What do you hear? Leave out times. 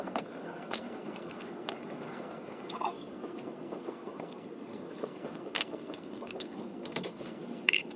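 Irregular sharp clicks and metallic clinks of hands working on a wooden gate's metal strap hinge hardware, over a steady low background hum.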